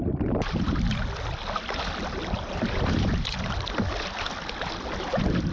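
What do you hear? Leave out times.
A kayak being paddled on the sea.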